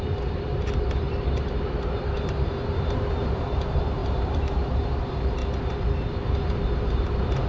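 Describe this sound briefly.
Mobility scooter's electric drive humming steadily with a low rumble of its wheels over snowy paths.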